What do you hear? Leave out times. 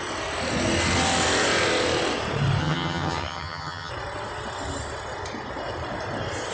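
Street traffic noise heard while riding past queued cars.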